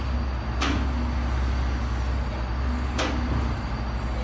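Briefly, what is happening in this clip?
Heavy diesel engine idling steadily with a low hum, with five sharp knocks over it.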